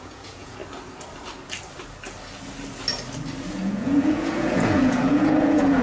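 Light clicks and scrapes of a metal fork against a plate, then a low droning hum that swells over about three seconds and drops off near the end.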